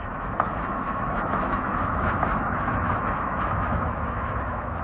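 Two-car Breda light rail train passing close by: a rumble of wheels on rail with a hiss that builds to a peak midway and then eases off, and a sharp click about half a second in.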